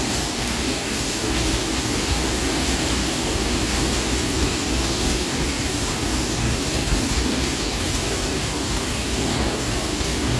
Soundscapes > Nature
Heavy rain in distance.